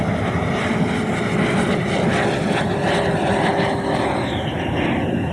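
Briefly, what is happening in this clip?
Electric ducted fan of a large radio-controlled model jet in flight (JETFAN-120 PRO with a HET 800-73 motor).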